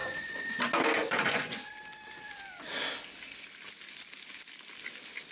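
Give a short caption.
Kitchen dishes and cookware being handled at a counter: a few clicks.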